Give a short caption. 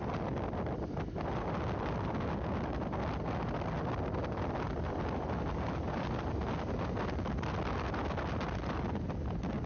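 Steady wind rush buffeting the microphone of a moving motorcycle, with the motorcycle's engine running underneath.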